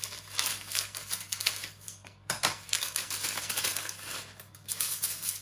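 Rapid, irregular clicks and taps of kitchen food preparation, a few a second, with one sharper knock almost two and a half seconds in, over a steady low hum.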